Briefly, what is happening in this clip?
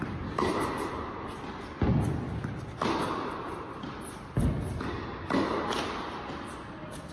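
Tennis rally on an indoor hard court.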